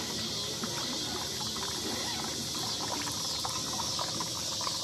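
Juice trickling from a cooler's drink dispenser spout into a plastic cup, over a steady high hiss.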